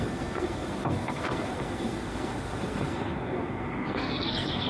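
A car's rear door unlatched with a few sharp clicks about a second in, then pushed open, over a steady outdoor background hiss.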